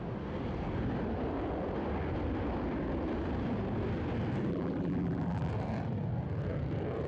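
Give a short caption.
F-16 fighter's General Electric F110 jet engine in afterburner during a steep climb: a loud, continuous rushing jet noise with slowly sweeping shifts in tone.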